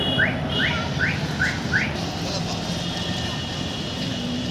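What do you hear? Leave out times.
2012 Mahindra Scorpio's mHawk diesel engine running as the SUV pulls away.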